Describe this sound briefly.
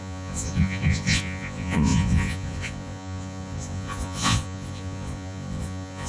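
Plastic serving spoon scooping saucy jackfruit and shrimp and knocking against ceramic dishes.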